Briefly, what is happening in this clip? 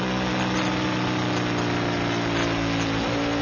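Racing motorcycle engine heard onboard at speed.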